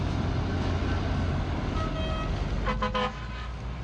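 Heavy diesel machinery running steadily: a New Holland T7 tractor hauling a sugarcane trailer alongside the cane harvester. A horn toots twice, briefly, about two and three seconds in.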